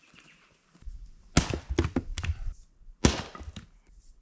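Firewood being chopped with an axe: a few sharp blows of the blade into wood, the first about one and a half seconds in, over a low rumble.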